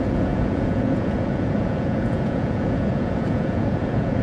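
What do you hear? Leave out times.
Steady, unchanging noise of a running vehicle, with a faint even hum through it.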